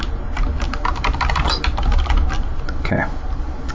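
Computer keyboard typing: a run of quick, uneven keystrokes, thicker in the first couple of seconds.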